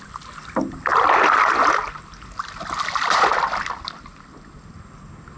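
Water splashing and pouring as a woven bamboo basket is swept through shallow lake water and lifted out, twice: once about a second in, then again about a second and a half later.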